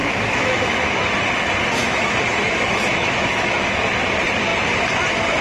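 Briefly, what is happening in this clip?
Steady engine and traffic noise mixed with the chatter of a crowd of people.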